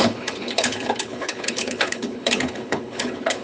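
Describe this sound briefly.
Irregular clicks and knocks of hands handling the metal chassis and meter assembly of an HP 8405A vector voltmeter.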